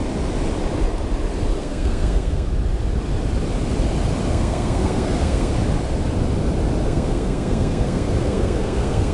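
Ocean surf breaking and washing up a sand beach, a steady rush, with wind buffeting the microphone.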